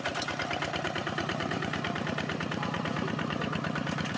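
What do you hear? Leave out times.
Two-wheel walking tractor's single-cylinder diesel engine running steadily with a rapid, even chugging while it pulls a disc plough through the soil.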